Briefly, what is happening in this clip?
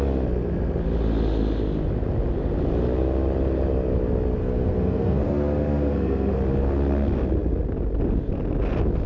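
Paramotor engine and propeller running, its pitch rising and falling again and again.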